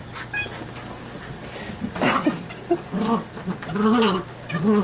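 A wiggly giggly ball toy giggling as a puppy noses it along: a loud rattling burst about two seconds in, then several short warbling giggles that rise and fall in pitch.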